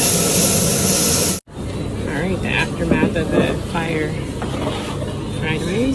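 Gas wok burners and flaming woks hissing and sizzling in a steady, loud rush that cuts off abruptly a little under one and a half seconds in. After that, quieter room sound with people's voices.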